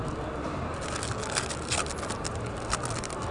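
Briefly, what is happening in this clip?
Foil trading-card packs being torn open and handled: irregular crinkling crackles and sharp clicks of the foil wrappers, with cards sliding and tapping on the table, over a steady background din.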